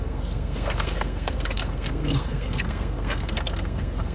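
A person chewing French fries close to the microphone, with many small wet mouth clicks, over the steady low hum of the car's engine running.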